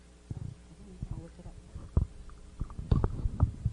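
Handheld microphone handling noise: irregular low bumps, knocks and rubbing as the mic is handled and passed over, getting louder and more frequent in the last second or so.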